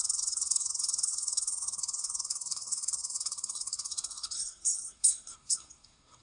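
A long, rapid, high-pitched buzzing trill that fades over its last seconds and stops a little under four and a half seconds in, followed by three short chirps. A sharp click sounds just after the start.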